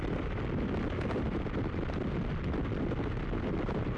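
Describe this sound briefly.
Heavy wind buffeting on the phone's microphone of a moving motorcycle, with the Honda CBF1000's inline-four engine and road noise underneath.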